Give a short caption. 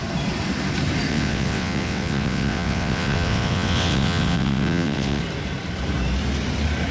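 Road traffic running by.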